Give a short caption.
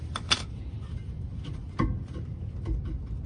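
Rear brake pads' steel backing plates clicking and clinking against the caliper bracket as they are worked out by hand, with a few sharp metal knocks.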